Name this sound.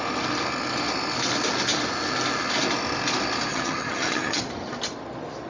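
hospital bed motor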